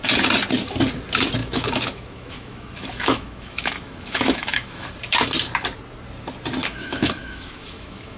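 Irregular sharp clicks and light clattering of small hard objects being handled, in uneven clusters, over a faint steady low hum.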